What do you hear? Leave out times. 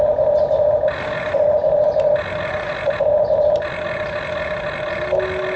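Electric gear motors of a Huina RC toy excavator whining steadily as its boom and arm move.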